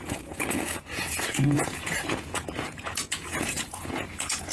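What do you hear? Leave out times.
Close-miked eating of boiled shrimp: a dense run of irregular wet clicks and crackles from chewing, lip smacking and shrimp shells being peeled by hand.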